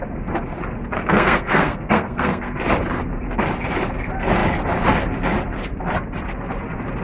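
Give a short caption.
Plastic tarpaulin rustling and crinkling as it is pulled and spread by hand.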